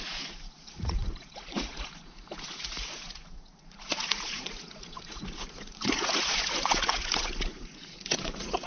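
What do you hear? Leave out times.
A hooked zander (pike-perch) thrashing at the surface as it is played in and landed.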